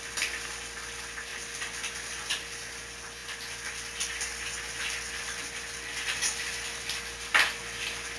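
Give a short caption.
Ripe bananas being peeled and handled on a wooden cutting board: scattered soft clicks and taps of peel and fingers against the board.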